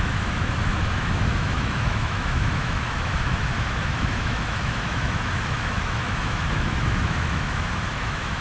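Steady hiss of rain and wind, with wind buffeting the microphone in an uneven low rumble.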